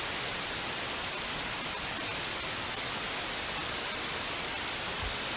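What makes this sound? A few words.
radio static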